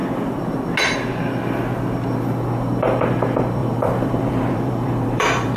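A measuring cup knocking and clinking against a stainless steel mixing bowl as flour is tipped in, a handful of sharp knocks a second or two apart, with a quick cluster about three seconds in and a double knock near the end. A low steady hum runs underneath.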